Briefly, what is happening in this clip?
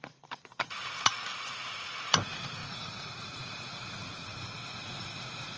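Scattered raindrops dripping.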